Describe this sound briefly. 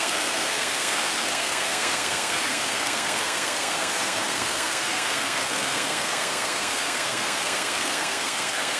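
Summer rain shower falling steadily on dry ground and bare shrubs, an even, unbroken hiss.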